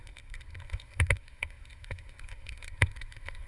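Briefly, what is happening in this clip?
Mountain bike riding down a rocky dirt singletrack, heard from a helmet camera: wind rumbling on the microphone and tyres on dirt, with frequent irregular clatters and knocks as the bike rolls over rocks and bumps.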